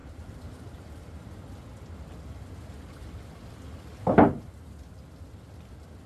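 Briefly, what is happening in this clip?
Two quick knocks in a row.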